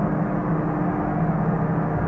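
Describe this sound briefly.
Large stage gong sounding on in a steady, dense drone of many tones, with no fresh strike.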